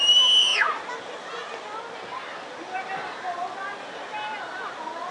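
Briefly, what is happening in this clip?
Children's voices calling and chattering.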